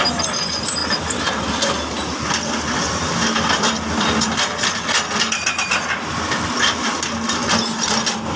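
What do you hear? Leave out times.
Diesel engines of crawler excavators running steadily, overlaid by many irregular hard clinks and clatters of rock against rock and steel as the buckets handle boulders.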